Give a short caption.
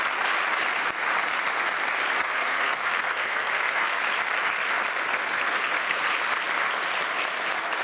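A large seated audience applauding, a dense, steady clatter of many hands that goes on without a break.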